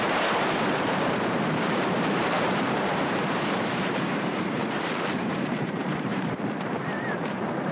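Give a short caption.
Loud wind rushing over the microphone of a camera riding a steel roller coaster, swelling and easing in waves as the train's speed changes.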